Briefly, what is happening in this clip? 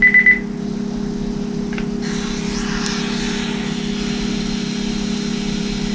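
A handheld EVP recorder playing back.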